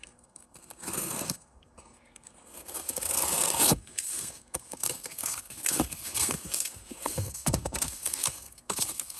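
Utility knife slitting the packing tape on a cardboard box, then the cardboard flaps scraping and tearing as they are pulled open. A longer rasp ends in a sharp crack about three and a half seconds in, followed by scattered sharp cardboard clicks and knocks.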